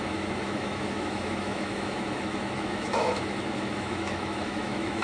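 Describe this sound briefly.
Metal cooking utensils clinking now and then against a frying pan and plate as cooked chicken pieces are lifted out.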